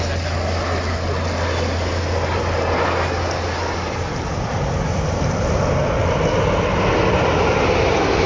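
BAE Hawk T1 jets of the Red Arrows flying past in formation: a steady rushing jet-engine noise that grows louder over the last few seconds. A low steady hum underneath stops about halfway through.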